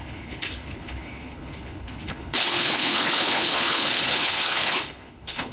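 Cordless drill running at speed for about two and a half seconds, starting about two and a half seconds in and stopping abruptly, driving a screw into the go-kart's hood mount. Light handling clicks come before it.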